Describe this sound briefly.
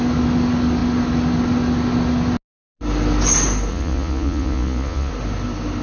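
Steady machinery hum: a droning tone over an even background noise.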